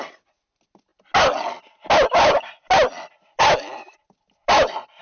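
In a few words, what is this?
dog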